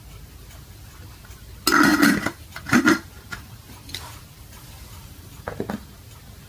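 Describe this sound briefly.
A glass jar and its metal screw lid being handled.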